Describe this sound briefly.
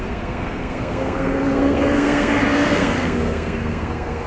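Road traffic on a city street: a steady hum of passing cars.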